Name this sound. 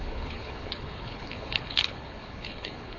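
frying pan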